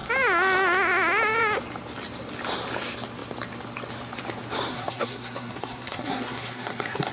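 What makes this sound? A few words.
puppy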